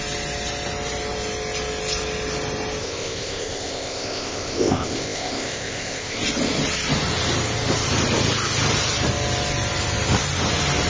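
Pressure washer spraying water onto a car's body, a steady hiss with a steady hum beneath it.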